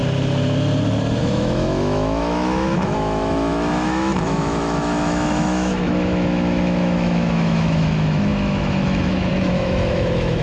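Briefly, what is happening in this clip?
Aprilia Tuono motorcycle engine, heard close up from the tail of the bike, revving hard out of the bends. Its pitch climbs in repeated sweeps and drops at each gear change, over steady wind and road noise.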